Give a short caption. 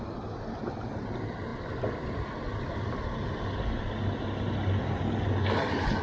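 Steady rush of water pouring over a spillway weir.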